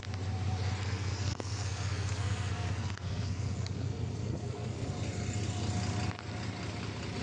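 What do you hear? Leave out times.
Cummins diesel engine of a VMZ-4252 city bus running steadily at idle.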